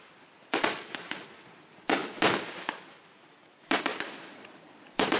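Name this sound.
fireworks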